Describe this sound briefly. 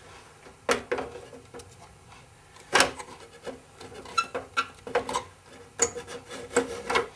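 Power Mac G5's plastic twin-fan assembly being slid down and fitted into the computer case: plastic scraping and rubbing against the case.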